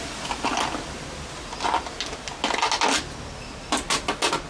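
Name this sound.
power tool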